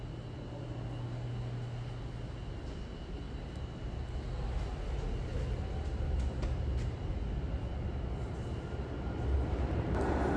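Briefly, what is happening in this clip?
New York City subway train pulling into an underground station.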